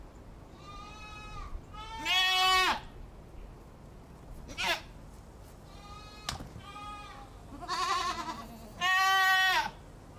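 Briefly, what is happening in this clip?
Goats bleating over and over.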